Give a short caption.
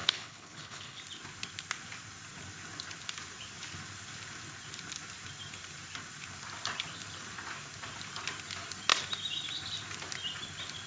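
Logs burning in an open wood-burning fireplace: a steady low rush of flame with sharp crackles and pops scattered irregularly throughout.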